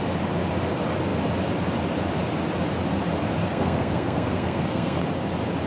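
Coal pouring in a continuous stream from a floating crane's loading chute onto the pile in a ship's cargo hold: a steady, deep rushing noise with a low machinery hum beneath it.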